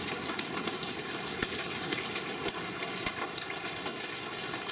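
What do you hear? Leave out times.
Steady heavy downpour of large-drop thunderstorm rain.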